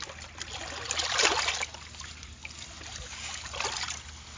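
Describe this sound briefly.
River water lapping and splashing against shoreline rocks, with irregular louder splashes.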